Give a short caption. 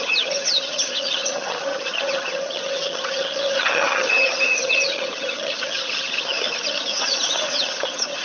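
Savanna ambience: a chorus of wild bird calls and chirps, with a short three-note call repeating several times, over a steady pulsing trill.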